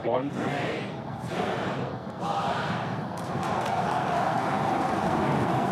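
Starship's Super Heavy booster, with its 33 Raptor engines, igniting and lifting off: a steady, dense wall of rocket noise that sets in about a second after the countdown reaches one, with a crowd cheering and shouting over it.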